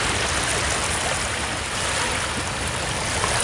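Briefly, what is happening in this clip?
Small sea waves washing in over a rocky shore.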